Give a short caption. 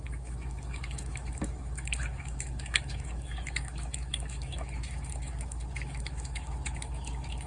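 A cat chewing and smacking wet shredded chicken from a plate: a run of small, wet clicking sounds.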